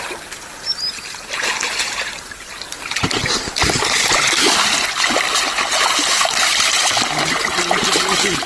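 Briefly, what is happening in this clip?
Shallow river water splashing and sloshing as a hooked catfish is brought in at the bank.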